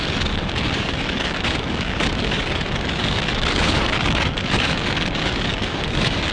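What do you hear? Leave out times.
Mountain bike rolling fast over a gravel track: tyres crunching on loose stones with frequent small knocks and rattles, under heavy wind noise on the microphone.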